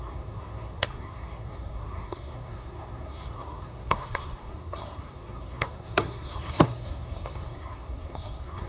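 Sharp scattered clicks and taps of fingers and ripe black pepper berries against a bowl as the berries are squeezed by hand to strip off their pulp, with faint short chirps in the background.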